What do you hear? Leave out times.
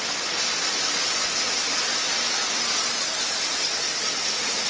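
Bottling-line machinery running: a steady hissing machine noise with no distinct beats.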